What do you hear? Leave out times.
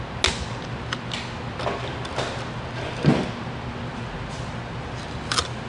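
Instrument-cluster bezels snapping out of the faceplate.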